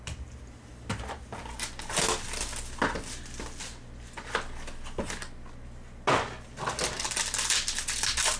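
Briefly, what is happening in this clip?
A trading-card box being handled and opened, and the foil wrapper of the card pack inside crinkled and torn open by gloved hands.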